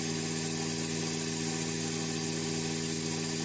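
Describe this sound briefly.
CNC nesting router running, its spindle giving a steady high whine over a constant low machine hum.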